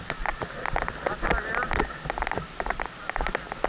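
Handling noise from a jostled camera: irregular sharp clicks and knocks, several a second, over low rumbling bumps.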